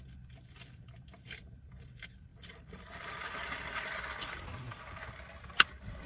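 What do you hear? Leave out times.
A cup of Dr Pepper: faint crackling ticks like soda fizz.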